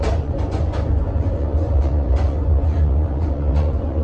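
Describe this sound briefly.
Inside a MÁV Bzmot two-axle diesel railcar under way: steady running noise with a strong low rumble and a constant hum. Frequent sharp clicks and rattles from the wheels on the track run through it.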